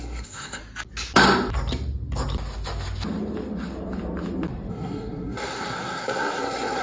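Close-up grooming sounds on a wet border collie puppy: a toothbrush scrubbing its face and a towel rubbing its coat, with a sharp knock about a second in. A steady hiss takes over in the last couple of seconds.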